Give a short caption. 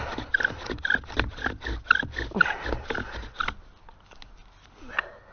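Bow drill in use: a wooden spindle spun fast by a sawing bow, grinding in the notch of a wooden hearth board to build up hot dust for an ember. It runs as a steady rapid rubbing.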